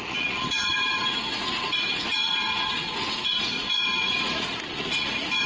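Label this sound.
steam train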